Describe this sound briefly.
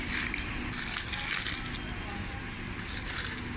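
Paper sandwich wrapper crinkling and rustling as hands open it.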